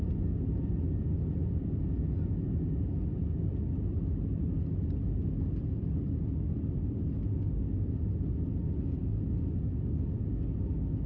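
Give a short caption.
An Airbus A320-family airliner's twin turbofan engines heard from inside the cabin, spooling up to takeoff thrust.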